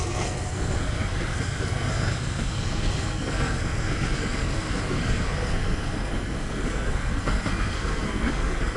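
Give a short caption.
CSX freight train rolling past.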